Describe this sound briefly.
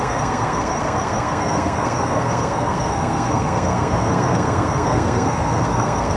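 Steady high-pitched insect trilling, typical of crickets at night, over a low steady rumble of background noise.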